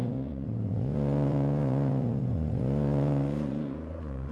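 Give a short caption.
Alfa Romeo 156's 2.5-litre Busso V6 through a Novitec aftermarket exhaust, heard from inside the moving car.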